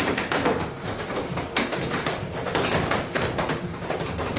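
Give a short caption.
Rapid hand strikes and slaps against the padded arms and pads of a Focus Master striking frame, a fast, irregular run of taps and thuds.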